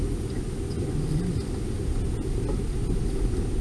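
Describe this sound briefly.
A taxi's engine running, heard from inside the cab as a steady low rumble.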